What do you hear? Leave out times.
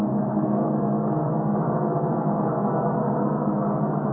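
A gong played in reverse: a dense, steady wash of many overlapping ringing tones, with no distinct strikes.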